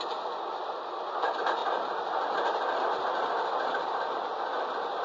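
An N scale Broadway Limited Alco PA model locomotive's DCC sound decoder playing its diesel engine sound through the tiny onboard speaker. It is a steady, thin engine sound with little bass, growing a little louder about one and a half seconds in.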